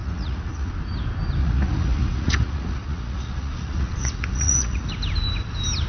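Small birds chirping: scattered short, high calls and quick slurs, growing busier in the last two seconds, over a low steady rumble.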